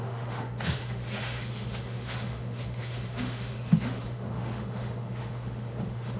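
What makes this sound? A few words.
chips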